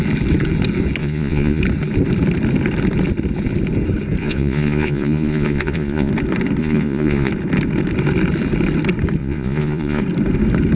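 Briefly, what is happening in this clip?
Mountain bike descending a rough dirt trail: a steady low rumble of tyres and wind on the microphone, with frequent clicks and knocks as the bike rattles over roots and stones.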